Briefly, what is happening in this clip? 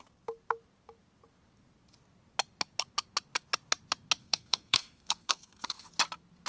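Green bamboo being chopped and split with a blade.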